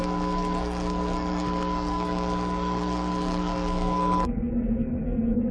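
Steady electrical hum made of several fixed tones. About four and a half seconds in it gives way to a duller, noisier hum with one low tone.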